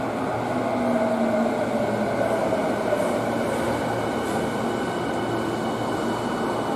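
Electric subway train pulling into an underground station and braking, its motor whine falling in pitch twice as it slows, over steady wheel and running noise.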